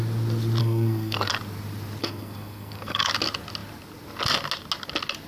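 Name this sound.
toy garbage truck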